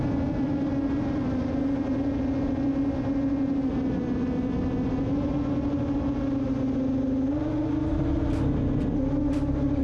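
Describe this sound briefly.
FPV racing drone's motors and propellers whining steadily.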